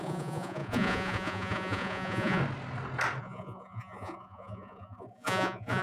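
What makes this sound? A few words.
drill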